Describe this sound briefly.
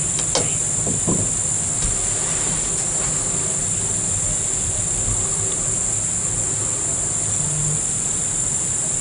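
Insects trilling in a steady, high-pitched chorus.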